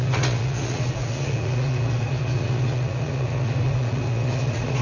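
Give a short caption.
Cargo elevator car in operation: a steady low hum with a few sharp clicks.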